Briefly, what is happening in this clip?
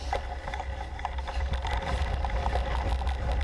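Bike riding over a dirt trail, heard from a GoPro on the bike: a steady low rumble of wind and tyres with constant small rattles and clicks from the bike and mount.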